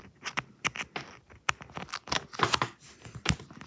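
Irregular light clicks, taps and scratches of handling noise as aluminium crochet hooks, yarn, a zipper and plastic are moved close to the microphone, with one sharper click about three and a half seconds in.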